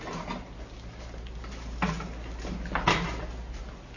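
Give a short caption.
Homemade bucket rat trap clattering: hinged clear plastic platforms tip under rats and knock back into place while rats drop into the plastic bucket and scrabble about. A series of sharp clatters.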